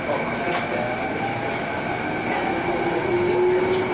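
Canada Line SkyTrain car running along the elevated guideway, heard from inside the car: a steady rolling rumble with two high whining tones and a fainter lower motor tone that slowly shifts in pitch.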